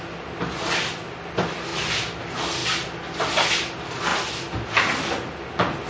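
Broom sweeping a hard floor in repeated hissing strokes, about one a second, mixed with short knocks as the broom and handle hit the floor and the bed frames.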